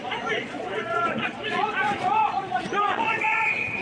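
Indistinct shouting and calling from people at a football match, with one long drawn-out shout about three seconds in.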